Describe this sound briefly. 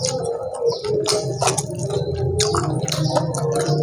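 Crispy fried chicken being torn apart with the fingers and chewed close to the microphone: a dense, irregular run of sharp crackles and small wet clicks. A steady low hum runs underneath.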